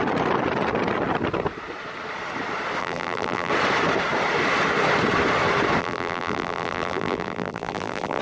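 Wind rushing past the open window of a moving Indian express train, with the coach's running noise. The sound changes abruptly about one and a half seconds in, swells, then eases near the end.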